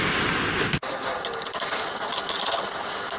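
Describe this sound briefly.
A run of light clicks and taps from hands working a plug-in amplifier module loose from its base unit.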